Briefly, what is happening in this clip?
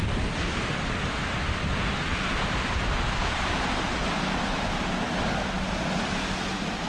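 Wind buffeting the microphone over the wash of Pacific surf.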